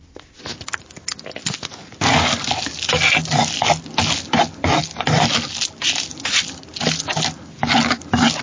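Crispy seaweed chips (gim-bugak) crunching and crackling as they are stirred and broken into rice and crab innards with chopsticks and a wooden spoon, with some wet squishing. After a few faint clicks, a quick run of crisp crackles starts about two seconds in.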